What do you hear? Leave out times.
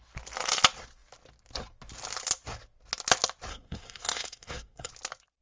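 Clear jelly-cube slime being squeezed and kneaded by hand, giving clusters of crackling bubble pops.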